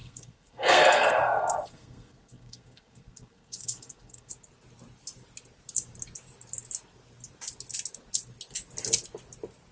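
A person lets out a breathy sigh about a second in. After it come many faint, light clicks and crinkles as a stainless steel link watch bracelet, still partly wrapped in protective plastic film, is handled and turned in the fingers.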